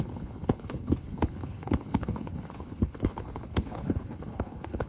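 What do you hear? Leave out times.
Aerial fireworks display.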